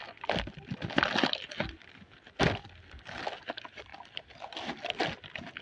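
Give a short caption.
Plastic courier mailer bag being torn open and crumpled by hand.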